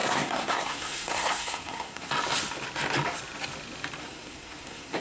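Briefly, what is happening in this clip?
A fold-out cardboard DVD case being handled and opened: the board rubs and rustles as the cover folds back and the panels unfold, with a few sharp clicks from the plastic disc trays.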